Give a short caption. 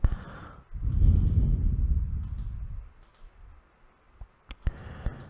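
Scattered computer mouse clicks, several separate sharp clicks.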